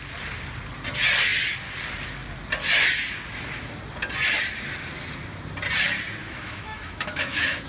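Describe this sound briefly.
Peanuts and hot sand being stirred in a large metal wok.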